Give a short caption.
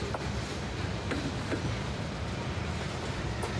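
Refrigerated boxcars of a freight train rolling past: a steady rumble of steel wheels on rail, with clicking as the wheels cross rail joints.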